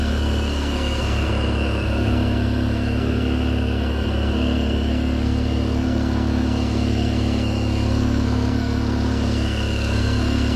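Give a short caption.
Honda XR150L's single-cylinder four-stroke engine running steadily under way, its note stepping slightly in pitch.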